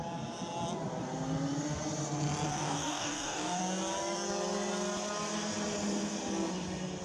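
Racing karts' engines passing at speed, a buzzing engine note whose pitch glides up and down, swelling to loudest in the middle as two karts go by and easing off near the end.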